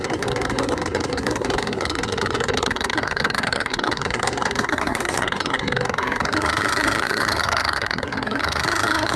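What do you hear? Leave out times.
Big cold diesel engine running through a tall upright exhaust stack, warming up after a cold start.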